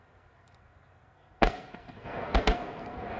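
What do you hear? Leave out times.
Large display firework shells going off.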